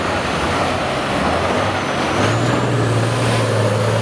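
Diesel engine of a Tatra 6x6 trial truck working hard, pulling through deep mud under heavy throttle. Steady low engine note that rises a little about halfway through, with a thin high whine climbing alongside it.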